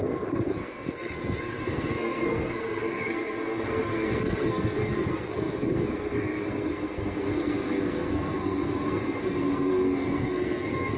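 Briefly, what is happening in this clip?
Great Western Railway intercity train running past on the tracks.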